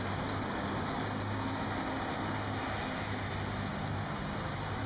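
Large boat-handling forklift's engine running steadily: a low drone under an even wash of noise, swelling and easing slightly.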